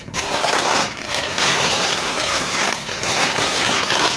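Crumpled sheets of white packing paper rustling and crinkling in irregular handfuls as they are pulled apart by hand.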